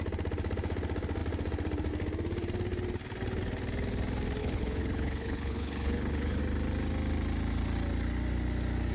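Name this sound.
diesel engine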